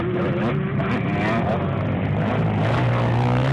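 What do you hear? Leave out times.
Off-road enduro motorcycle engines revving hard and easing off over and over, their pitch rising and falling continuously.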